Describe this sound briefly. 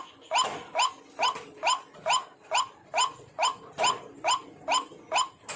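White-breasted waterhen (ruak-ruak) calling.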